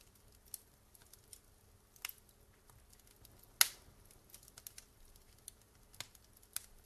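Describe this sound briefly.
Wood fire burning in a fireplace: sharp crackles and pops from the logs at irregular intervals.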